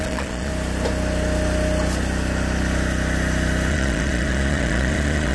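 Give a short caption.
Small engine of a hydraulic log splitter running steadily while it splits red oak rounds, with a higher whine that comes and goes and a few brief dips in level.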